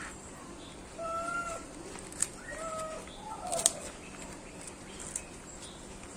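Four short, level-pitched animal calls about a second apart, over sharp crackles and clicks of a turmeric leaf being folded by hand.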